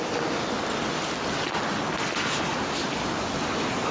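Steady hiss of background noise with a few faint ticks, the clearest about two seconds in.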